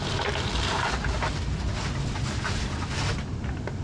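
Thin plastic shopping bag rustling and crinkling as a hand rummages inside it, dense at first, then thinning to scattered crinkles.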